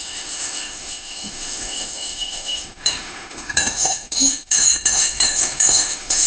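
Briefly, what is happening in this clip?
A whisk beating yogurt starter into a little milk in a bowl.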